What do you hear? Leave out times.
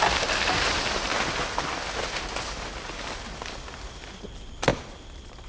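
A felled palm tree crashing down.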